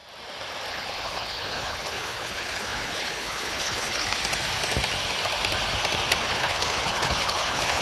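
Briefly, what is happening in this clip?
Steady hissing rumble of Hornby model trains running along outdoor track, with a few faint clicks from the wheels.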